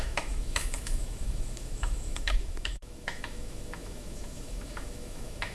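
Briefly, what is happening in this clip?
Footsteps crunching on frozen forest ground, irregular sharp steps, over a low rumble of wind on the microphone, with a few short low calls in small groups now and then.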